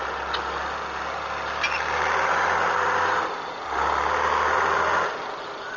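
Farm tractor engine running steadily, its low drone dropping away briefly about three and a half seconds in and easing off near the end.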